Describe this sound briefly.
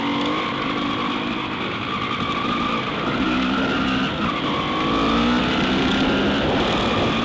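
Off-road motorcycle engine running close to the microphone, its revs rising and falling continually as it rides a rough trail.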